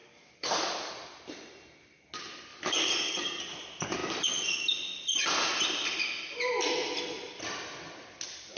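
Badminton rally: a string of sharp racket strikes on the shuttlecock, each trailing a long echo in the hall, with short shoe squeaks on the court between them.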